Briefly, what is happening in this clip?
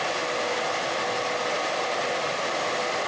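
Blown film extrusion machine running: a steady machine whir with a constant mid-pitched hum.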